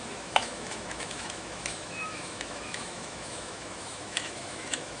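Light, irregular clicks and ticks of an earbud cable and earbuds being unhooked from a plastic packaging insert, the sharpest about half a second in.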